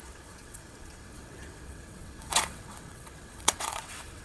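Dayan 16-axis twisty puzzle being turned by hand, its plastic pieces clicking as layers are twisted: a click right at the start, another a little past halfway, and a sharper one about a second later.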